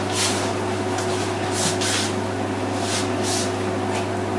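Soft, short swishes of hands and sleeves moving while signing, about six in all, with a small click near the start, over a steady low electrical hum.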